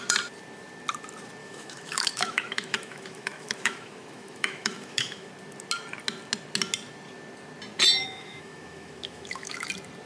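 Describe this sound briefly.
Metal spoon beating eggs in a glass mug for Korean steamed egg, clinking against the glass in quick runs, with drips of liquid.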